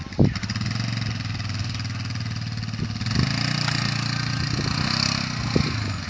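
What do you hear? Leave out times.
ATV engine running as it drives through tall weeds, its pitch rising and falling a couple of times.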